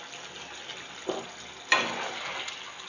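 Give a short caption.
A spatula stirring thick cauliflower curry in a nonstick pan: irregular scrapes and soft knocks over a steady hiss from the simmering sauce.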